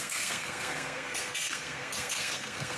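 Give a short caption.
Automatic form-fill-seal pouch packing machine running: a steady hum under a rhythmic clatter of clicks and clacks as the pneumatic sealing jaws cycle.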